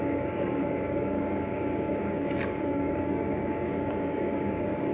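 Steady low hum and hiss of room background noise, with a couple of faint scratches of a pen writing on paper.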